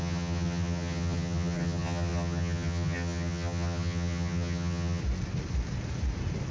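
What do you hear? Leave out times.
Car cabin noise while driving a wet highway in heavy rain: steady tyre and road noise with rain on the windshield.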